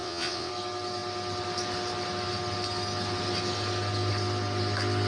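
Steady low hum with a faint hiss, growing gradually louder, with a couple of faint clicks.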